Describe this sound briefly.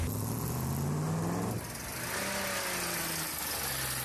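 Car engines running and revving, their pitch climbing as they pull away. The sound changes abruptly a few times.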